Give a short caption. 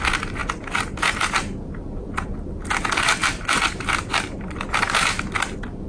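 GoCube Edge smart cube's plastic layers clicking and clacking as they are turned rapidly in a speed solve, in fast flurries of turns broken by several short pauses.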